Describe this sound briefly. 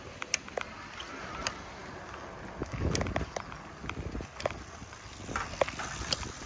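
Riding a bicycle: wind rumbling on the microphone, with scattered sharp clicks and rattles from the bike.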